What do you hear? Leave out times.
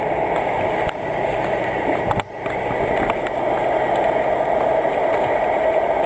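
Passenger train pulling away over the rails.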